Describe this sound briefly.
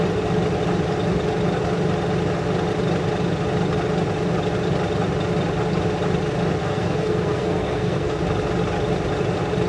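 Steady, unchanging machine hum with a low tone and a stronger mid tone over an even rush of air, typical of a clean-room air-filtration fan.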